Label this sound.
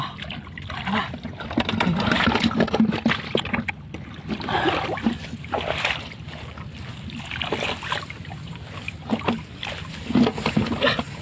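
water splashing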